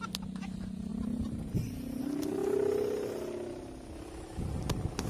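Kite hummer (sendaren) droning on a flying kite. Its pitch wavers up and down, highest about two and a half seconds in and again near the end, with a few light clicks early on.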